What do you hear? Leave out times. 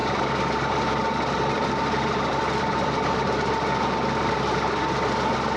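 Borewell drilling rig running steadily at the wellhead: continuous heavy engine and machinery noise with a steady whine on top, unchanging throughout.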